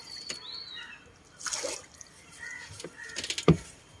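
Water splashing and dripping as a bamboo punting pole is worked in and out of the water, with one sharp knock, the loudest sound, a little after three and a half seconds in.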